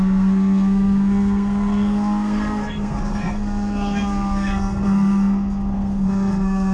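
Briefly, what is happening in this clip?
Car engine droning steadily at motorway cruising speed, heard from inside the cabin over continuous road noise. Its pitch drifts only slightly.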